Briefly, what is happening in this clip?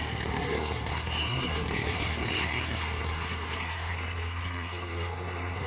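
Diesel engine of a heavy earthmoving machine running steadily, with a few sharp metallic clanks.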